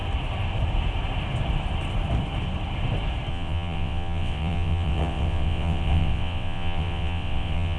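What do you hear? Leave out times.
Passenger train running, heard from inside the carriage: a steady low rumble of wheels on the track.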